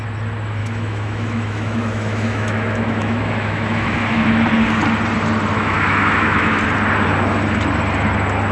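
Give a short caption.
A steady low motor-like drone, with grass rustling and swishing as a bamboo fish trap is worked free of tall wet grass and hauled upright.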